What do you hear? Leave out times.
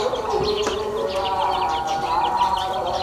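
Domestic hen and her chick calling softly.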